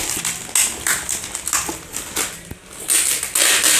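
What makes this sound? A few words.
plastic bag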